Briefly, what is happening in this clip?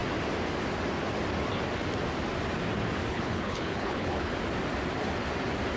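Steady rushing of water from an underground stream inside a limestone cave.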